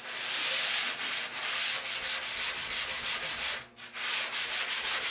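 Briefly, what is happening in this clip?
Hand-sanding the foam bottom of a surfboard blank with a sanding block to shape the channels.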